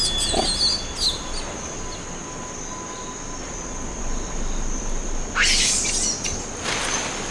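Forest ambience: a steady high insect drone, with short bird chirps about half a second and a second in, and a brief harsh burst about five and a half seconds in.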